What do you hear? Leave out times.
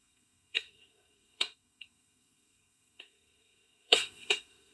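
About nine sharp clicks and pops at irregular spacing, each with a brief ringing tail.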